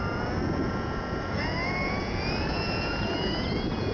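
Electric motor and propeller of a Dynam F4U Corsair RC warbird on its takeoff run and lift-off. The whine climbs steadily in pitch as the throttle comes up and the plane accelerates away, with a second rise partway through.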